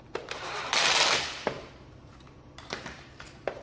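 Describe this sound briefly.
Makita TD110D 12-volt cordless impact driver hammering screws loose in several short bursts.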